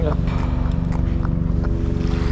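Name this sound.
boat engine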